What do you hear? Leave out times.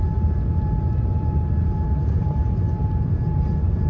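Cabin noise of a Boeing 787-9 during its takeoff roll and lift-off, heard over the wing: the jet engines at takeoff thrust give a loud, steady rumble with a steady whine above it.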